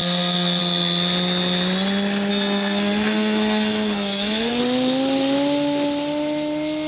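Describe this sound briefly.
Radio-controlled Hawker Tempest model's motor and propeller throttling up for a takeoff run on grass.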